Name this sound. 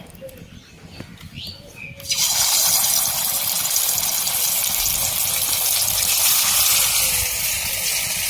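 frying fish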